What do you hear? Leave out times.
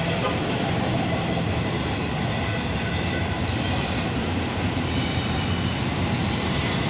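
Double-stack container freight cars rolling past on steel rails: a steady rumble of wheels on rail with faint high ringing tones and scattered clicks and clanks from the cars' running gear.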